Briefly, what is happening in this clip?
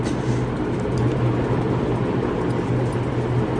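Open-end spanner working the nuts on a gantry plate's V-wheel bolts: scattered light metallic clicks and clinks.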